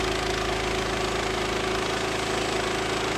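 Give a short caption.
Woodland Mills HM126 portable bandsaw mill at work: its gasoline engine runs steadily while the band blade cuts a slab from a log as the saw head is pushed along.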